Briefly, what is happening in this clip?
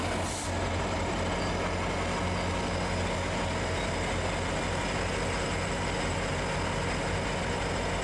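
Lash-up of GMD SD40-2 diesel-electric locomotives, EMD two-stroke 16-cylinder engines, working hard under load as a freight approaches, giving a loud, steady, deep engine drone.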